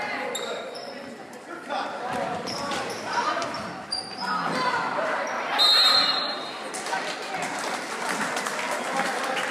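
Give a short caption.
Basketball game in a gym: a ball bouncing on the hardwood, sneakers squeaking, and spectators talking and calling out in the echoing hall.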